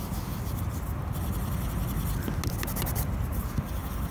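Pencil shading on paper: a faint, scratchy rubbing as the point works pigment into a coloured circle, with a few short sharp clicks about two and a half to three seconds in.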